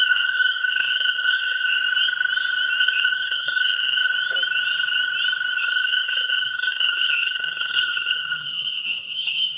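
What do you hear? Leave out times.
Spring frog chorus: spring peepers calling in a dense, fast, high-pitched peeping.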